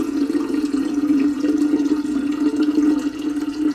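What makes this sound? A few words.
pouring water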